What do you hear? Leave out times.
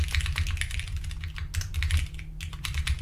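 Fast continuous typing on a Ciel60 custom 60% mechanical keyboard with broken-in, lubed Hyperglide Cherry MX Brown tactile switches on a polycarbonate plate, PBT keycaps and no foam.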